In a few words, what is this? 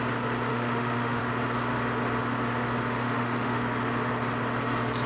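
lathe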